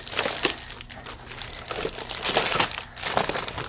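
Cellophane wrap and plastic toy packaging crinkling and rustling as they are handled, in irregular spurts.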